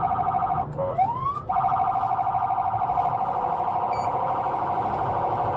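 Police car siren in a fast pulsing warble, heard from inside the patrol car over the low rumble of the moving car. About half a second in, it breaks off briefly into a rising sweep, then returns to the fast warble.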